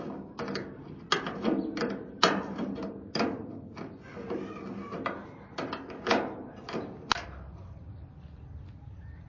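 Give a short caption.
Irregular knocks and clanks of tools and metal parts being handled during repair work on a rice threshing machine.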